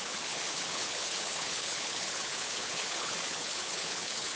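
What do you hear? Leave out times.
Steady rain falling, an even hiss of rain without any other sound.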